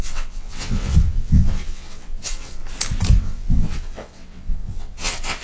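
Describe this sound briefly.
Trading cards being handled and slid into plastic sleeves: irregular rustling and sliding scrapes, with several soft knocks on the table.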